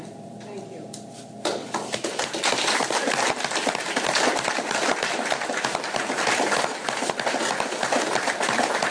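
Audience in a meeting room breaking into applause about one and a half seconds in, a dense run of irregular hand claps that carries on.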